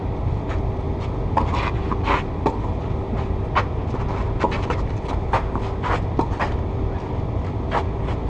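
A point being played on a clay tennis court: scattered sharp clicks and short scrapes from tennis shoes sliding and stepping on the clay and racket strikes on the ball, over a faint steady hum.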